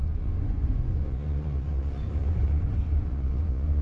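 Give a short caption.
Car engine and road noise heard from inside the cabin while driving slowly, a steady low rumble with the engine note shifting in places.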